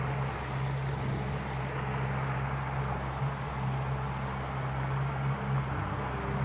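Boat's outboard motor running steadily, a constant low hum under an even hiss of wind and water.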